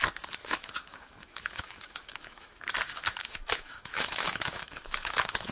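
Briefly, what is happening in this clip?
Foil trading-card pack wrapper crinkling in several short bursts as it is peeled off the cards and crumpled.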